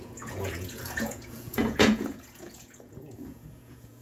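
Shallow bathwater splashing and sloshing in a bathtub as a wet cat's paws move in it and a hand holds her, with a louder splash about two seconds in.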